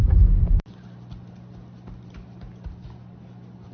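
Street ambience: a loud low rumble for the first second, then a steady low hum with faint scattered taps.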